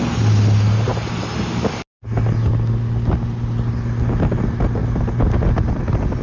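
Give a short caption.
Speedboat's inboard engine running steadily at high speed, a loud, even drone, with wind buffeting the microphone and water rushing past the hull.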